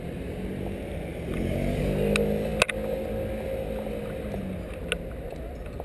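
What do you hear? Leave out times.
City traffic and a low rumble of wind and road noise, picked up by a camera on a moving bicycle.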